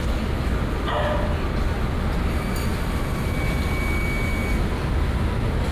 南台路197號, Sanmin Dist., Kaohsiung City - Hostel in a small alley
Hostel in a small alley, Traffic sound, Finish cleaning, Pumping motor noise
Kaohsiung City, Taiwan, 8 May 2018